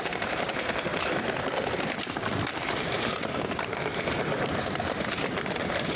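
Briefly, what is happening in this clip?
Skateboard wheels rolling over smooth pavement, a steady rolling rumble, with a few sharp clacks of the board striking the ground during flatland tricks.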